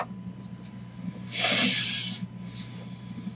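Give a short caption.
Stacks of trading cards being handled and squared up.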